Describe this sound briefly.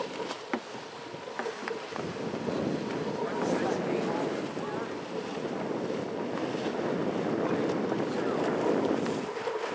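Wind buffeting the microphone over the wash of choppy open water, a steady rushing noise throughout.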